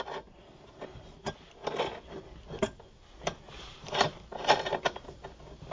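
Refrigerant line fitting nut being worked by hand onto the threads of a new A/C accumulator on a 1995 Mazda B2300: scattered small metal clicks, scrapes and rubs as the fitting is lined up.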